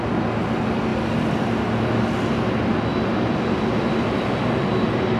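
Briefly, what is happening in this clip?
Boeing 747-400's four Rolls-Royce RB211 turbofans running at taxi power.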